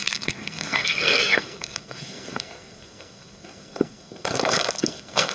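Packaging being handled: a torn Lay's crisp bag and plastic coupon sleeves crinkling, in one spell about a second in and another near the end, with two sharp clicks at the very start.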